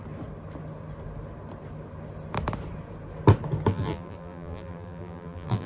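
Hands handling the fabric and small sewing things on a work table: faint rustling at first, then a few short sharp clicks and taps a little before halfway, the loudest about three and a half seconds in.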